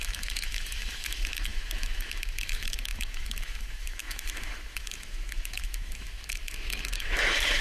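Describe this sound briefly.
Snowboards sliding and carving over packed snow.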